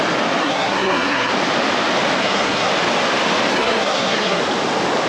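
Surf washing on the shore in a steady rush, with no distinct breaks.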